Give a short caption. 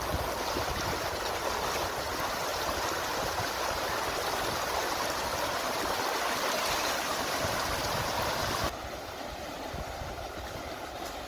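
Shallow river rapids rushing steadily over rocks.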